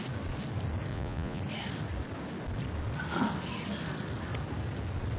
Sound effects > Human sounds and actions
Rachel's Hard at Work
The office was quiet, the kind of quiet that made the tick of a wall clock sound like a hammer. Afternoon sunlight poured through the blinds in narrow gold stripes, painting her desk in light and shadow. The hum of the city below was distant, like a forgotten memory. She leaned back in her chair, eyes closed, exhaling slowly. The tension of the day pooled at the base of her spine and radiated outward — dull, warm, insistent. The pressure behind her temples finally broke like a storm giving way to rain. A gasp escaped her, unbidden, as something deep inside her unclenched. The sound echoed softly off the glass partitions, curling around the edges of the room like smoke. Her breath caught, then came again — staggered, sharper. It was relief, release, a wild and private moment wrapped in steel and drywall. She didn’t move. Just let herself feel. The cool air kissed her skin; the polished desk beneath her hand felt like marble. Outside, someone coughed in a hallway.
solo, work, orgasm, vocal, female, public, moaning